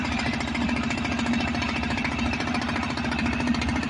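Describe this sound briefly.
Fishing boat's engine running steadily at a constant speed as the boat motors along.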